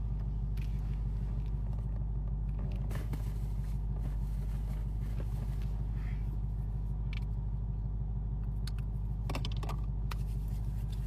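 Steady low hum of a car idling, heard from inside the cabin, with a few light clicks and rustles from hands moving.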